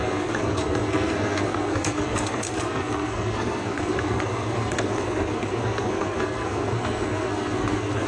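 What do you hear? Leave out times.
Kenwood stand mixer running steadily, its beater turning through a stiff mix of chocolate cake crumbs and buttercream.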